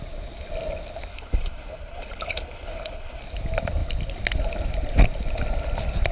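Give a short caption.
Muffled underwater sound picked up by a submerged camera: a steady faint hum with gurgling water and scattered sharp clicks and knocks.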